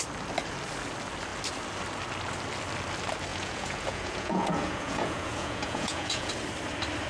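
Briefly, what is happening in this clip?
Pork and kimchi stew simmering on a cast-iron sot-lid griddle: a steady sizzling and bubbling hiss with scattered small pops and wooden-spatula taps.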